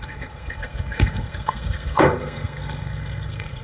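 Hooves of a young bull knocking on the metal deck of a livestock weighing scale: two sharp knocks about a second apart, the second louder. A low steady hum follows.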